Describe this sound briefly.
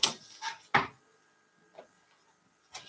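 Irregular short knocks and scrapes of an acrylic quilting ruler and rotary cutter being handled on a cutting mat.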